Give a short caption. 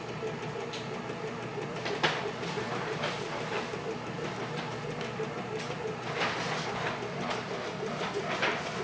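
Oster bread maker's kneading motor running with a steady hum, with a few sharp knocks against the machine.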